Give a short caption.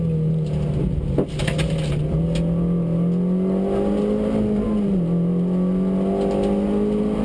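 Peugeot 205 Rallye's four-cylinder engine running hard, heard from inside the cabin at racing speed.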